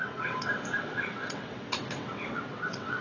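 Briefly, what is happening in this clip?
Computer mouse clicking several times, with two runs of soft rapid ticks from its scroll wheel, over faint steady hiss.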